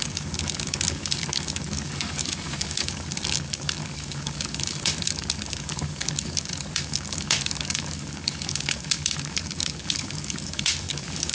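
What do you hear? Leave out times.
Wood fire in a fireplace crackling.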